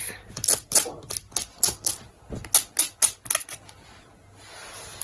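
Fingers tapping and scratching on the rough textured paw pads of a cardboard touch-and-feel board book: a quick, irregular run of about a dozen sharp clicks, then a softer scraping near the end.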